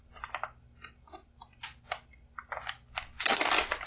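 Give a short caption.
A resealable zip-lock plastic bag being pulled open by hand, its seal coming apart in a string of small ticks.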